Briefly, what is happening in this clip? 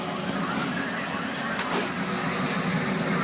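Steady low rumble of idling heavy engines.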